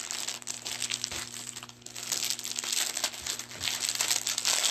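Rustling and crinkling as a folded fabric flag is unfolded and shaken out by hand, busier from about two seconds in.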